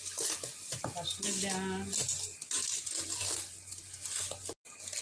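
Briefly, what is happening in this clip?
Steel potato masher pressing and scraping through bananas and sugar in a stainless steel bowl: repeated irregular clinks and scrapes of metal against metal.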